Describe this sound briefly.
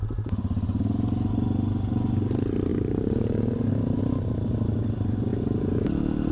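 Kayo pit bike's YX 140cc four-stroke single-cylinder engine running under way, heard from on board.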